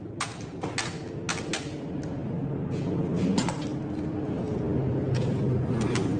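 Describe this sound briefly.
Mallet tapping the ends of freshly laid copper coils down into the slots of an electric motor stator, so the windings seat and don't lift.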